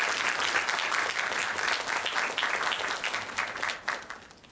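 Audience applauding in a hall, a dense patter of hand claps that dies away about four seconds in.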